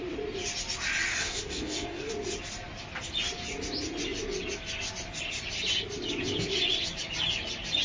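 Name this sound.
pigeon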